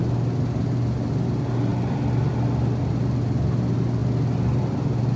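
Steady low room hum with no other events.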